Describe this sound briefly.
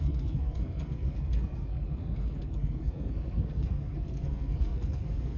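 Car cabin noise while driving.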